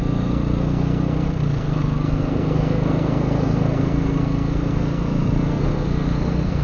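Royal Enfield Bullet's single-cylinder engine running steadily under way at cruising speed, with a brief dip about one and a half seconds in.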